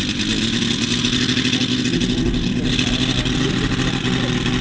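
Valach VM-250 R5 five-cylinder radial engine and propeller of a half-scale RC Bücker Jungmeister at full power on the takeoff roll, growing louder about half a second in and then holding a steady note.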